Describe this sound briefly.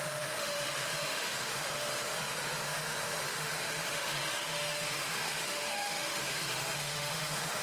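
Hitachi Zaxis compact excavator's diesel engine running steadily under hydraulic load as it digs and lifts soil, with a few short knocks.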